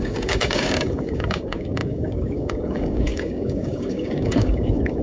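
Water sloshing at low level, with scattered sharp clicks and taps.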